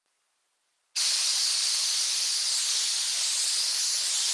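A steady blast of compressed air from an air compressor's blow gun: a loud, even hiss that starts abruptly about a second in and cuts off sharply three and a half seconds later.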